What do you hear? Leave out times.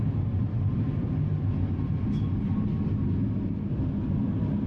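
Train running at speed, heard from inside the first passenger coach behind an FS Trenitalia E444R electric locomotive: a steady low rumble of wheels on rail.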